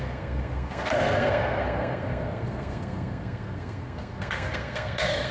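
Metal clamps on the membrane frame of an Ormamacchine Duplex 40/13 thermoforming press being released by hand. They give a few sharp clacks with a short metallic ring, the loudest about a second in and two smaller ones near the end, over a steady low machine hum.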